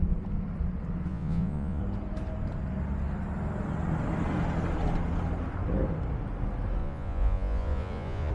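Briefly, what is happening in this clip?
City street traffic noise.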